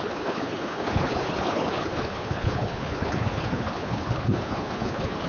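Rough limestone pieces being shifted and settled into a sand bed against a wooden form: soft scrapes and a few low knocks, one sharper knock a little past halfway. Under it runs a steady rushing noise.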